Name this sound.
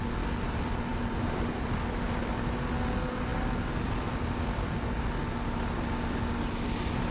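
motorcycle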